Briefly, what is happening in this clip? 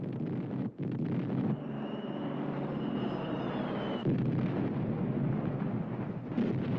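Battle soundtrack of artillery fire and shell explosions.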